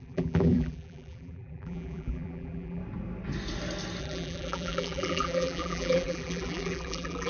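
A sharp thump a little under half a second in. Then a bathroom sink tap runs, water pouring into the basin for about four seconds, until it is turned off shortly before the end.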